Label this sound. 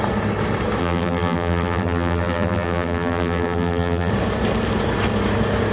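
truck engine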